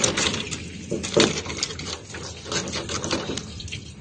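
Fillet knife cutting into a bowfin's tough skin and bones on a metal fillet table: an irregular string of small crackles and crunches.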